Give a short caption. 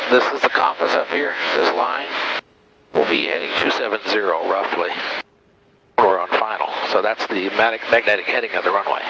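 Aviation radio traffic heard over the aircraft intercom: a series of voice transmissions, each cutting in and out abruptly, with a thin band-limited sound and near silence between calls.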